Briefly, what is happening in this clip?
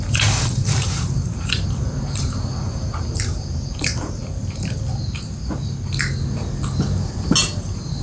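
A person chewing and eating close to the microphone.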